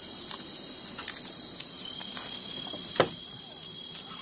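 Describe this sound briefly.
Steady night chorus of crickets, several high, unbroken trilling tones.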